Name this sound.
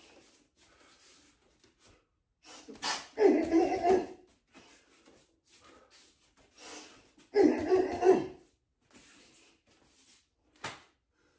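man's voice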